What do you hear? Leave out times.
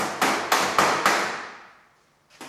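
Body hammer striking a car door skin's steel hem against a dolly, finishing the corners and body lines.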